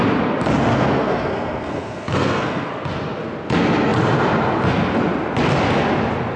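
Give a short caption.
Volleyballs being spiked and slapping off the sports-hall floor.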